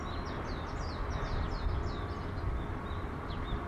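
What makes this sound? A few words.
bird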